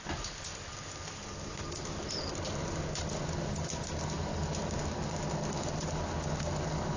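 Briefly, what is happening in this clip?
Coal forge fire lit with straw, crackling and popping more and more densely as it catches.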